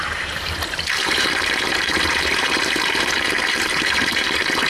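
Cold spring water running from a small outlet in the rocks and splashing steadily; the splashing gets abruptly louder about a second in.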